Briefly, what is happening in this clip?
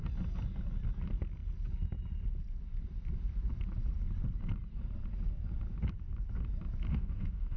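Low rumble of wind buffeting and vibration picked up by a camera mounted on a small electric Power Racing Series car driving over asphalt, with scattered knocks and rattles from the car.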